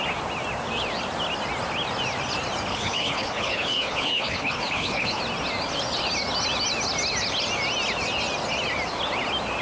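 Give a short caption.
Songbirds singing in overlapping bouts of quick chirping notes, over a steady rush of outdoor background noise.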